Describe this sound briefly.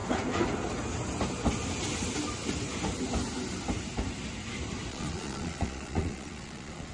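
Gakunan Railway electric train passing at close range.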